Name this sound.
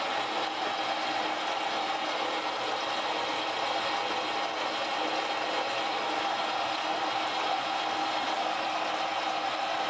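lathe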